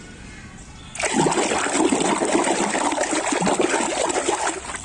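Water running and splashing, starting suddenly about a second in and easing off near the end, as a toy animal figure is rinsed clean of slime.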